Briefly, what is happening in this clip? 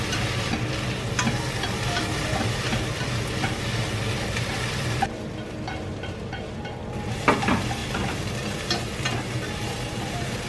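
Sliced onion and carrot stir-frying in oil in a nonstick pan: a steady sizzle with wooden chopsticks tapping and scraping the pan in quick runs of strokes. It opens with a few clinks and a fast run of ticks.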